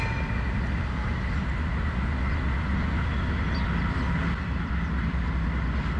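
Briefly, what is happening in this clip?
Norfolk Southern diesel locomotives running light across a steel truss bridge.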